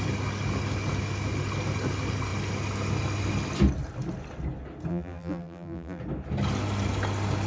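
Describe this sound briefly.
Siemens iQ300 front-loading washing machine filling and tumbling a load: water running and sloshing in the drum over a steady motor hum.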